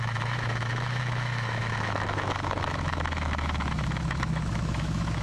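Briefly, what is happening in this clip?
Motor vehicle engine running steadily while driving along a dirt track.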